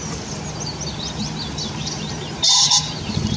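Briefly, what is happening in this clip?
Small birds singing and chirping throughout.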